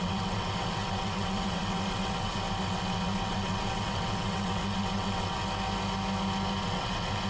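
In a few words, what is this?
wood lathe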